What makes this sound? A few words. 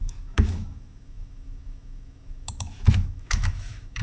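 computer keyboard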